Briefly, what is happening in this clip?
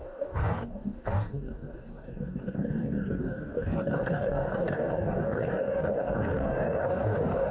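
Underwater sound of a scuba diver breathing through a regulator.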